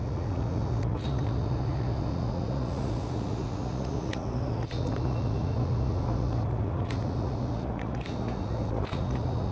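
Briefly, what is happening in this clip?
South Western Railway Class 450 electric multiple unit moving slowly out of the station: a steady low hum under a continuous rumble.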